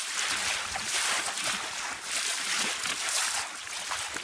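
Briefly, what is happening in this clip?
Water rushing and splashing along the hull of a small wooden sailing dinghy running fast downwind, with some wind, rising and falling in surges.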